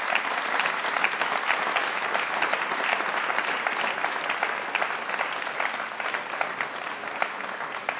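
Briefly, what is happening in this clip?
Audience applauding.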